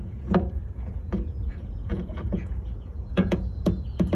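A wooden pole knocking against parts inside a car's engine bay: a series of sharp, irregular taps, one loud knock about half a second in and a quick cluster of knocks near the end.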